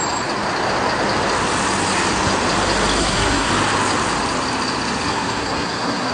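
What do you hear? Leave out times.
Mercedes-Benz Econic bin lorry running and moving off, a steady engine and road sound with a thin high whine throughout.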